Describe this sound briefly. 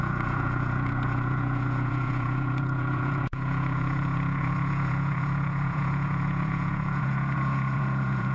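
Motorcycle engine heard from an onboard camera while riding along a road, a steady drone whose pitch shifts up and down a few times as the speed changes.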